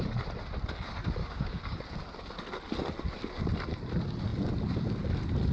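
Electric mountain bike riding over a bumpy trail of snow and rock, its tyres rolling and the bike knocking and rattling over the bumps, with wind buffeting the microphone as a heavy rumble.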